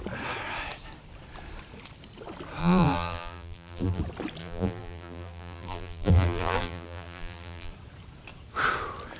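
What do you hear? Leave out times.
Kayak paddle strokes splashing and sloshing in shallow water, with the hull brushing through grass at the bank and a few sharp knocks.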